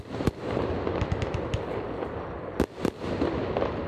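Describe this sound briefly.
Aerial fireworks display: a dense, irregular string of sharp bangs and crackling pops, one after another, over a continuous rumbling noise.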